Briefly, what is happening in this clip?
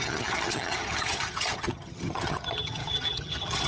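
A heap of miniature plastic and stainless-steel toy kitchen pieces clattering and clinking as they are tipped out of a plastic bag onto the floor. Two long spells of dense rattling with a quieter lull between them.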